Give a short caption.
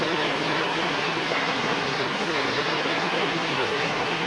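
Steady rushing of whitewater from the creek's rapids and falls, an even, unbroken wash of water noise that does not change.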